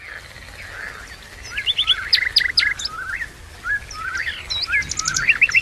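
Several wild songbirds singing and calling together, a busy overlap of quick chirps and rising whistled notes.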